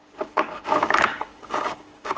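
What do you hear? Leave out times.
Small wooden block being slid, rubbed and tapped against a wooden fence on a drill press table, with short scrapes and light knocks.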